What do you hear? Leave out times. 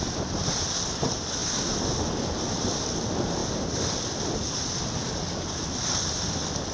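Wind buffeting the microphone over the wash of water, a loud, steady rush that swells and eases, with a faint low hum underneath.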